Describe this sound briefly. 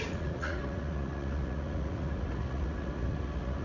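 Inside a JR West 123-series electric railcar at a standstill: the steady hum and whine of its onboard electrical equipment.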